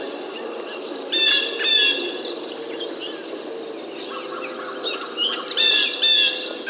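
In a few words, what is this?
songbird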